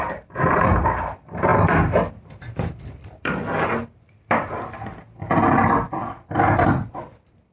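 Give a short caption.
Large tailor's shears cutting through several layers of blouse fabric.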